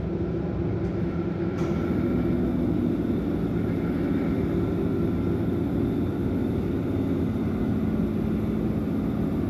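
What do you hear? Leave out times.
Berlin U-Bahn train standing at an underground platform, its onboard equipment humming steadily.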